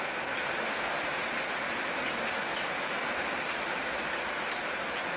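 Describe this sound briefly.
Steady rushing noise, even throughout, with faint scattered clicks.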